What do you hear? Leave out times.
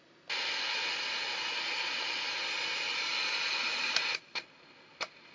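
Radio static hissing from a communications service monitor's receiver speaker.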